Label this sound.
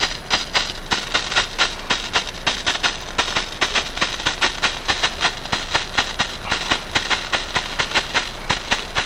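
strobe flare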